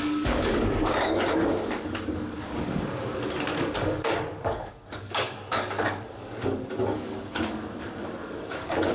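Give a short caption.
Elevator at work.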